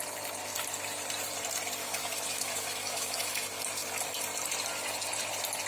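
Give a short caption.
Water splashing steadily into a small tarpaulin fish pond from a pump's hose outlet, with a faint steady hum beneath it.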